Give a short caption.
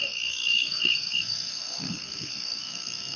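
A high-pitched warning alarm sounds steadily and wavers while the firehouse's overhead bay door rolls down and shuts. A few dull knocks sound underneath it.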